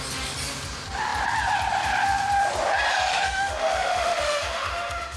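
Car tyres squealing as a police car skids through a turn. The squeal wavers, rises in about half a second in, peaks in the middle and fades just before the end.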